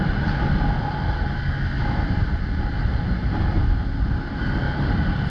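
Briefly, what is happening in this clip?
Kawasaki ZX-10R inline-four engine running while riding under way, its pitch rising and falling gently with the throttle over a steady rush of noise.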